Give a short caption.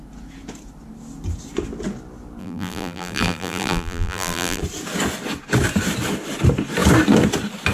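Unboxing handling noises: a plastic zip bag of paper manuals and cardboard packaging rustling under the hands.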